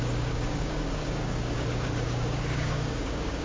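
Steady low electrical or ventilation hum with an even hiss in the room, and no distinct events; the hum eases slightly near the end.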